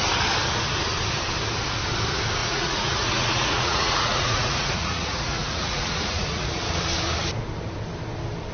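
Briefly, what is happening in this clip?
Compressed-air spray gun hissing as it sprays paint onto a car body, in two long passes with a quieter gap between them.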